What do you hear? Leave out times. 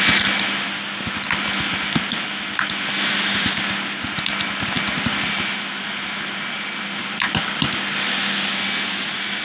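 Computer keyboard keys tapped in scattered, irregular clicks as a short line of text is typed, with pauses between bursts.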